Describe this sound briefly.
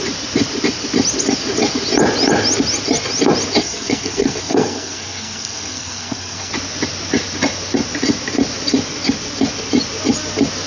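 Knife blade chopping and splitting bamboo: sharp wooden knocks in quick runs.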